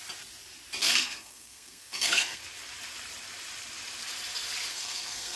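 Vegetables sizzling in a hot wok while a spatula tosses them, with two loud scraping strokes about one and two seconds in. From about halfway, chicken broth is poured into the hot pan and the sound becomes a steadier, slightly louder hiss.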